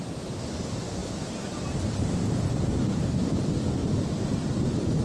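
Sea surf breaking on the shore, with wind on the microphone: a steady rush of noise that grows a little louder after about two seconds.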